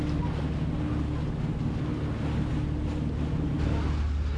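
Tour boat's engine running steadily with a low hum, under a rush of wind and water noise; the deepest part of the hum grows stronger about three and a half seconds in.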